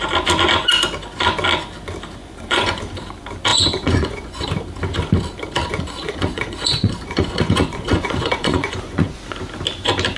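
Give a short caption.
Metal and plastic 3D-printer parts being handled while the Z lead screw is fitted: scraping, rubbing and small clicks.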